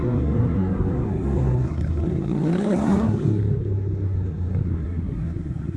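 Harley-Davidson V-twin cruiser motorcycles riding past on a city street, their exhausts rumbling. About two and a half seconds in, one revs up with a rising pitch, then the engines settle back into a steady rumble as the group rides by.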